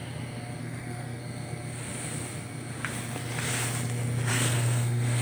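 A steady low mechanical hum, growing louder over the second half, with a few brief soft rustles about two and a half to four and a half seconds in.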